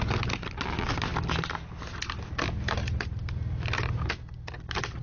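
Plastic toy packaging crinkling and crackling in irregular sharp snaps as a small figure is worked out of it by hand, over a steady low hum.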